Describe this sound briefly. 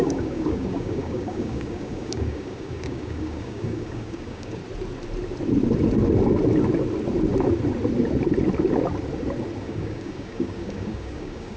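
Scuba regulator exhaust bubbles rushing and gurgling past an underwater camera housing.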